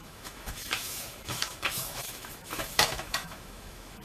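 A sheet of paper being handled and lined up on a plastic rotary paper trimmer: a series of short rustles and light clicks, the sharpest about three seconds in.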